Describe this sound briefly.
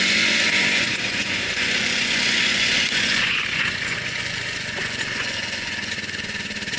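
Enduro dirt bike engine running under throttle while riding over rough ground.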